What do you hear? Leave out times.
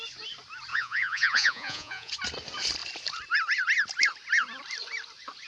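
A flock of domestic geese calling almost without a break: many quick, short, high notes that overlap into a chattering chorus.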